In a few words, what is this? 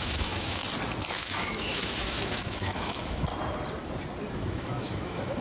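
rustling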